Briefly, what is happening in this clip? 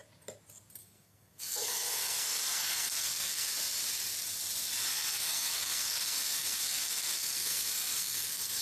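Gram-flour omelette batter sizzling on a hot oiled pan.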